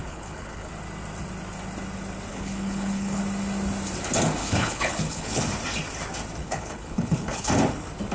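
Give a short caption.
Dump truck's diesel engine idling steadily with its tipper body raised while the load of earth and rocks slides out.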